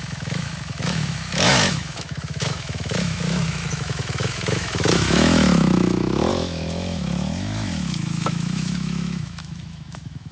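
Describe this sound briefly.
Dirt bike engine running and being revved under load as the bike climbs a pallet ramp onto a log.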